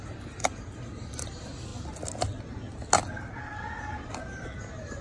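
Crisp snapping and cracking of a green bell pepper's flesh as its stem is pushed down into it: a few sharp snaps, the loudest about three seconds in. A faint, drawn-out call is heard in the background just after that.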